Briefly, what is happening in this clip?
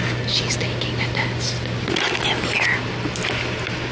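Soft whispering and low voices in a quiet classroom over a steady low hum, with short rustles and clicks.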